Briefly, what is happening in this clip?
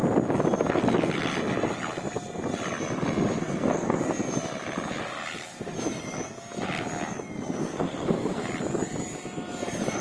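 HK600 radio-controlled helicopter flying aerobatics: its rotor and motor whine swoops up and down in pitch again and again with the manoeuvres.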